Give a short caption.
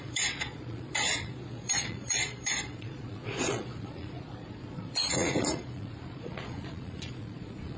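Ceramic bowls and plates clinking.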